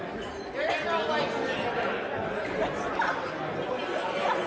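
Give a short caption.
Many people talking at once in a school gymnasium, a steady babble of spectators' and players' voices with no single voice standing out.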